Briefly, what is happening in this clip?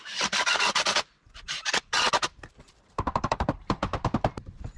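Rasping strokes of a hand tool on wood.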